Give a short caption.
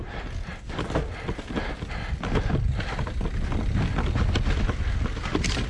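Electric mountain bike riding down a rooty dirt trail: tyres rolling over dirt and roots under a steady low rumble, with frequent knocks and rattles from the bike as it goes over the bumps.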